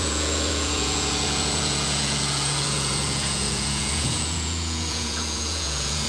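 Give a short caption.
Sinotruk HOWO dump truck's diesel engine idling steadily, with a faint high whine over the low engine hum.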